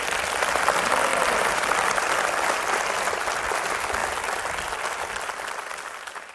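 Audience applauding, a dense steady clatter of many hands clapping, fading away near the end.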